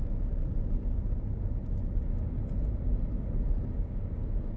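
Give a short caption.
Steady low rumble of a car's engine and tyres at road speed, heard from inside the cabin.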